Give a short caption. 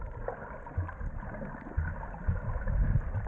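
Muffled, churning water noise recorded by a camera held underwater, with irregular low thumps and faint clicks throughout.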